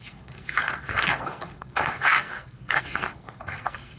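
Sheets of paper rustling and sliding on a desk as a test page is shifted and a pink cover sheet moved over it, in a few short bursts.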